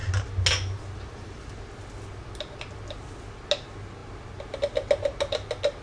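Small glass spice jar of dried parsley being shaken and tapped over a plastic measuring spoon: a few single light clicks, then a quick run of about ten taps, roughly eight a second, about two-thirds of the way through.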